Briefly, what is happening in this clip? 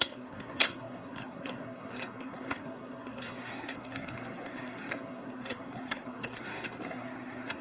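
TRS-80 Model II computer with its 8-inch floppy drive.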